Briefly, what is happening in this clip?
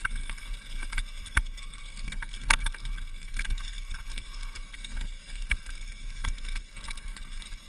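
Wind rumble on the microphone of a camera riding along a rutted, muddy track.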